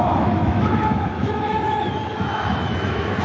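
Football stadium crowd: a steady din of many voices with a few long held notes, as of fans singing.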